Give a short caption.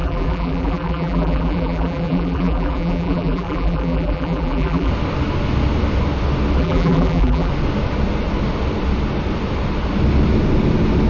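EN57 electric multiple unit running along the line, heard from inside the carriage: a steady, loud rumble of wheels on rails and running gear with a faint motor hum.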